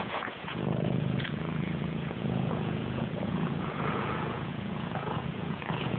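Domestic cat purring close to the microphone, a steady low rumble that grows stronger about half a second in, with a few soft clicks near the start.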